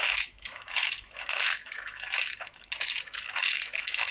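Raw peanuts, dampened with a spoonful of water, being stirred and turned over by hand in a shallow dish. They clatter against each other and the dish in repeated bursts about one and a half times a second.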